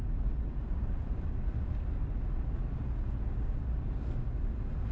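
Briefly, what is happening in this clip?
Car driving at road speed: a steady low rumble of tyres and engine.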